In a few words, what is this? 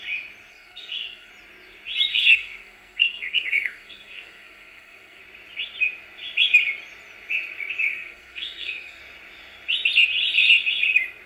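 bird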